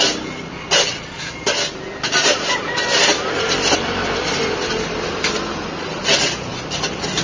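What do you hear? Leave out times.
Shovel blade digging into dry, sandy ground for a foundation trench.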